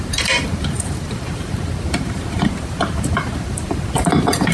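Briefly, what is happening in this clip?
Irregular light clicks and small clinks of hard objects being handled, some in quick clusters.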